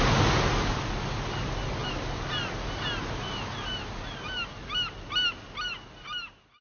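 Gulls calling, a run of short cries that grows louder and denser toward the end, over a rush of sea noise that fades away. All sound cuts off abruptly near the end.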